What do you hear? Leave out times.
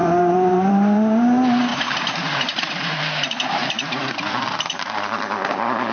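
Rally cars driven hard, one after another: their engines rev up and fall back repeatedly through gear changes and lifts off the throttle.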